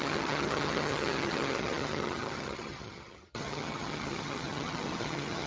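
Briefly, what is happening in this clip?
Heavy monsoon rain pouring down steadily, a dense even hiss of drops on wet ground, puddles and tarmac.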